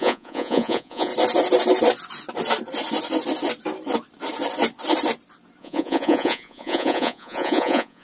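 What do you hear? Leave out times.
Wood filler paste being rubbed and scraped into carved teak wood: irregular dry scraping strokes with short pauses between them.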